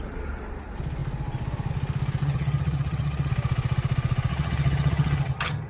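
Hero Splendor motorcycle's single-cylinder four-stroke engine running with a low, steady pulsing beat that grows louder. It cuts off about five seconds in and is followed by a single sharp click.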